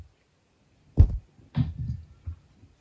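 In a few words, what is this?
kitten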